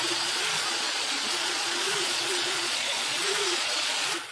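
Electric angle grinder stripping old paint off the steel trike frame. It runs with a steady whir whose pitch wavers as it bears on the metal, then dies away near the end.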